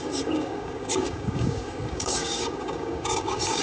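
Cotton kurti fabric rubbing and rustling against the cutting table as a hand smooths and turns it, in a few short swishes.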